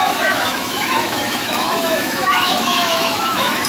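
Children's voices calling and chattering, with no clear words, over the steady splashing of water pouring down chutes and a water wheel.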